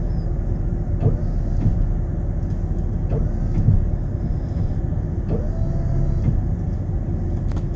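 Chevy 3500 pickup's engine running steadily, heard from inside the cab as a low rumble, with a few faint knocks.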